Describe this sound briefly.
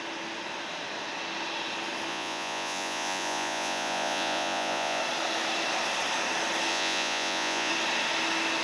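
Boeing 777's twin Pratt & Whitney PW4000-series turbofans running at low power as the airliner slows and taxis: a steady jet rumble with a droning mid-pitch tone.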